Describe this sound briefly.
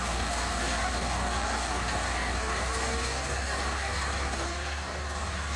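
Diesel engines of earthmoving machinery running steadily, a low drone with noisy clatter above it.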